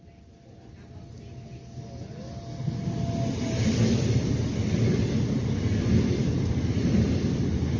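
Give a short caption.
SBB RAbe 501 Giruno electric multiple unit passing through a station at speed.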